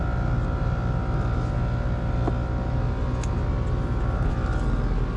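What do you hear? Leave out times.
Older Carrier heat pump package unit running, with compressor and condenser fan humming steadily.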